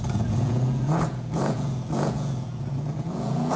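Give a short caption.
Car engine revving over a steady low running note, with about four quick rises and falls of the throttle.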